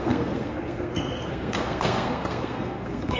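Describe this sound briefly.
Badminton rally.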